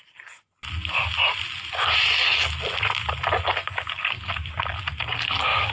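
Loud, wet, close-up slurping of black bean sauce noodles, thick with small smacking clicks, starting abruptly about half a second in. Before it come a few faint wet eating sounds.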